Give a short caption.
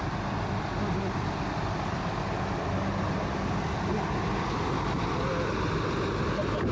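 Passenger hovercraft's engines and ducted air propellers running with a loud, steady drone and a low hum.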